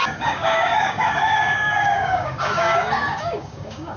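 Rooster crowing: a loud, long crow cuts off just after the start, followed by fainter crowing and clucking from chickens.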